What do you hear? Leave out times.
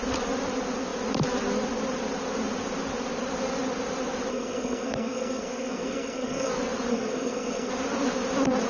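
Honeybees buzzing steadily from an open hive full of bees, a strong colony.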